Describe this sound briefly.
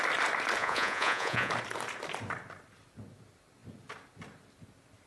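Audience clapping.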